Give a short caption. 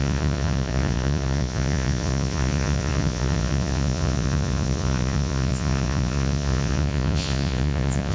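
GEU-40 diesel-electric locomotive's engine idling with a steady, heavy rumble.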